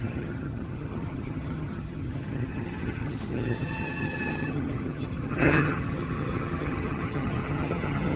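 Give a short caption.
Midget race car engines running and revving at low speed, their pitch wavering up and down.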